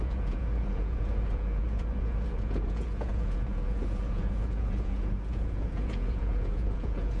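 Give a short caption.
Inside a moving apron bus: its engine gives a steady deep rumble with road noise and light rattles from the cabin.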